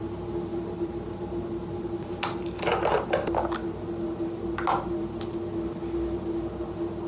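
Plastic screw lid of a cleansing balm jar being twisted off: a short cluster of clicks and scrapes, then a single sharp tap about four and a half seconds in as the lid is set down on the counter. A steady low hum runs underneath.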